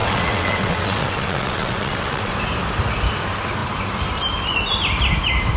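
Outdoor woodland background with a gusty low rumble of wind on the microphone, and a bird giving a short run of falling chirps near the end.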